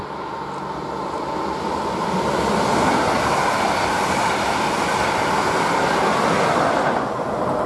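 Red double-deck regional passenger train, pushed by an electric locomotive at the rear, passing close by on electrified track: wheel-and-rail rumble grows louder as it approaches, holds at its loudest for several seconds as the coaches go by, and eases a little near the end.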